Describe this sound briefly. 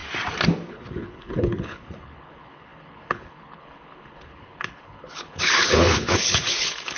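Thin plastic sheet being handled and set into the vacuum former's frame.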